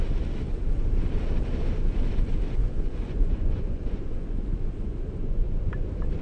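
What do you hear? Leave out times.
Wind buffeting the microphone of a selfie-stick action camera on a paraglider in flight: a loud, steady low rumble of airflow.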